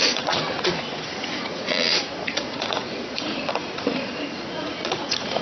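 Sparse computer keyboard and mouse clicks, a few at a time and irregularly spaced, with a short louder breathy rush about two seconds in.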